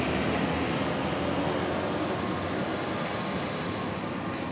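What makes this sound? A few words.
bus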